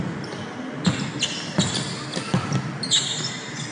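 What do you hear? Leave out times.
Pickup basketball on a hardwood court.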